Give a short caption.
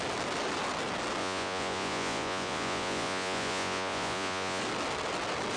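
Loud, steady rush of freefall wind over a skydiving camera's microphone.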